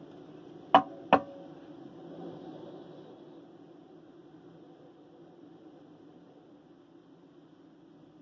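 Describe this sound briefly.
Tarot cards being shuffled and dealt onto a table.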